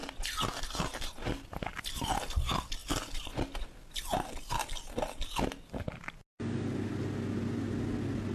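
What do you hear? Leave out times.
Close-miked ice eating.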